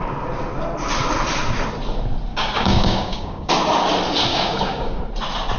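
Close-up movement noise of an airsoft player advancing through a plywood arena: rustling and steps, with a few sharp cracks, the clearest about two and a half seconds in and again near the end.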